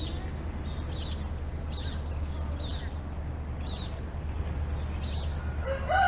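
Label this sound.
rooster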